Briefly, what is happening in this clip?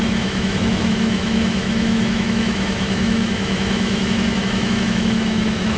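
DJI F450 quadcopter's motors and propellers humming steadily in flight, as picked up by its onboard camera.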